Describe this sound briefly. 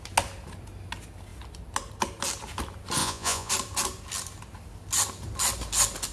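Sharp metallic clicks and rattles of hand tools and fasteners as the plastic cooling fan is taken off the magneto flywheel of a Peugeot Kisbee 4-stroke scooter engine, some clicks in quick runs.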